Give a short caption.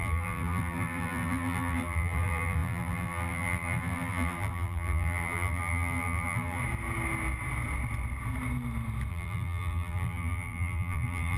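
Vehicle engine running with a heavy, steady low rumble of tyre and wind noise.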